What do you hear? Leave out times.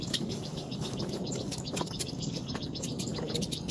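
Birds chirping over a steady low hum, with many small clicks and rustles of leaves and branches being handled.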